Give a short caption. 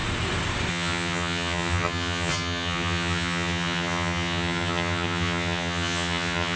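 TIG welding arc running on a 2-inch steel pipe during the hot pass: a steady buzz and hiss over the welding machine's low hum.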